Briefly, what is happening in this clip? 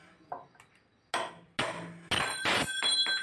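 Hammer striking a steel chisel held against the steel band around a flour-mill millstone, tapping the band down. A few separate blows.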